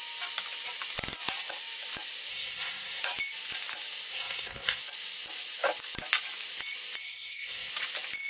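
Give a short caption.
MIG welding arc on steel box section, a dense crackling hiss that stops and restarts several times as welds are laid, with a few sharper knocks in between.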